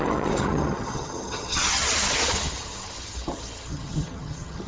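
Firework rockets from a Pyroland Faszinat set. A sharp burst of sound at the very start trails off, then about two seconds in a loud hissing rush lasts under a second as a rocket lifts off.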